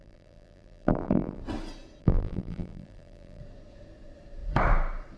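Chef's knife chopping capers on a wooden cutting board: a few separate knocks of the blade against the wood, about a second apart or more.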